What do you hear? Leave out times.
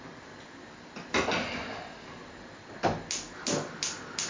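A stainless steel pot and its lid clattering on a gas hob.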